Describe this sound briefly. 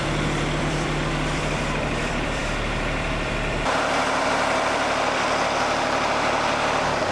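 Wood-Mizer LT40 Wide sawmill's engine running steadily at idle.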